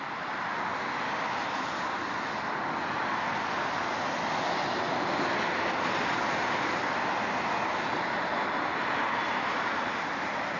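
Boeing 777-300ER's two GE90-115B turbofans at approach power on final approach, a steady rushing jet noise that fades in at the start and grows a little louder as the aircraft nears.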